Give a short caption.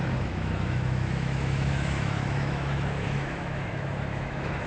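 Road traffic passing close by: car and motorcycle engines and tyres running steadily.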